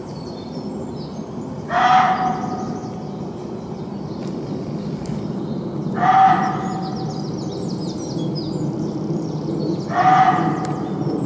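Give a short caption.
Muntjac deer barking.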